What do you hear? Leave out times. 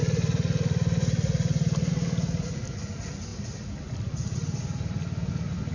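An engine running steadily with a low pulsing hum.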